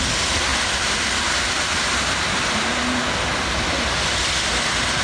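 Ready-mix concrete mixer truck running with its drum turning while concrete slides down the chute: a steady rumble and hiss.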